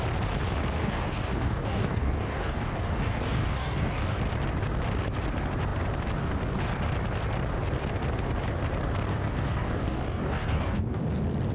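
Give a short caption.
Motorcycle riding at highway speed: a steady low rumble of wind buffeting the microphone, mixed with engine and road noise.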